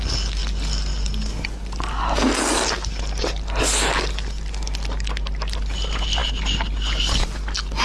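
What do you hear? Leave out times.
Gloved hands squishing and pulling at a large piece of boiled meat soaked in sauce, in irregular wet bursts.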